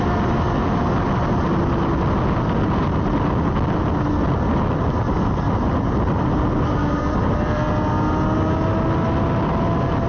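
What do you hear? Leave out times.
BMW S1000RR's inline-four engine running at highway cruising speed, mostly buried under a steady rush of wind on the microphone; its faint hum drifts slowly up and down in pitch with the throttle.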